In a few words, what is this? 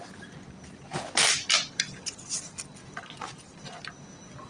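click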